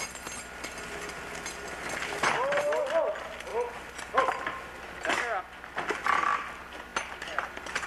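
Indistinct voices calling out short phrases over outdoor background noise, with a few faint clicks.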